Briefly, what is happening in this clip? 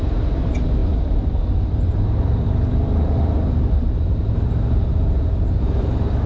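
Side-by-side off-road vehicle's engine running under way, heard from the open cab: a steady low drone.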